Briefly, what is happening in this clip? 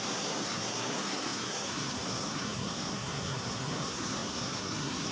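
Fast river water rushing and churning white over rocks by a waterfall.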